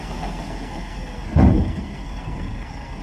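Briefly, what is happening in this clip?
Tractor engine running as it tips a loaded hydraulic trailer of sand and earth, its pitch shifting a little.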